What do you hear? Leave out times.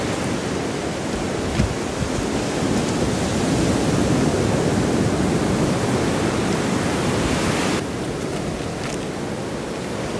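Steady rush of surf breaking on a sandy beach, with wind on the microphone.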